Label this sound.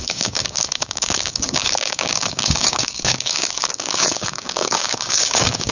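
foil wrapper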